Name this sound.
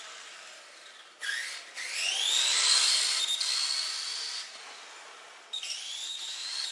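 RC car motor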